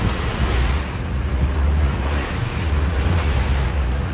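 Speedboat under way: steady low drone of its engine, with water rushing along the hull and wind buffeting the microphone.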